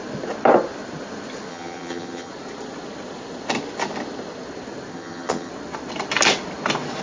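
Scattered small clicks and taps of hands working the cooling fan and its plug loose inside an opened HP ProBook 4540s laptop. A sharper click comes about half a second in and another about six seconds in.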